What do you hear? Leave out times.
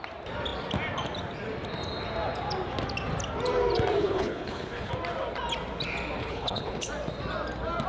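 Live basketball game sound in a gym: a ball dribbling and bouncing on the hardwood court in quick sharp knocks, with indistinct voices of players and spectators and an echoing large hall.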